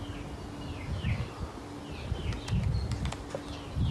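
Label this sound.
bird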